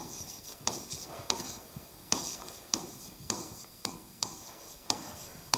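Pen writing on an interactive whiteboard: faint, short scratchy strokes and taps in an uneven run, about two or three a second.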